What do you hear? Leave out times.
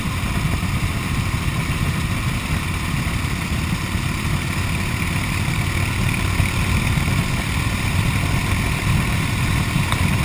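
1929 Harley-Davidson JDH Two Cam's F-head V-twin running steadily under way, heard from the rider's seat. The old engine is running well.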